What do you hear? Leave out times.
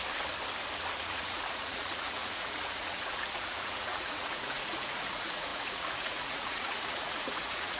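Shallow rocky creek flowing, a steady rush of water over stones, with a low rumble underneath that swells and fades.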